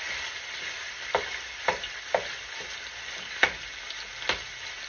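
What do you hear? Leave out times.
Metal slotted spoon knocking and scraping against a pot while breaking up raw ground beef.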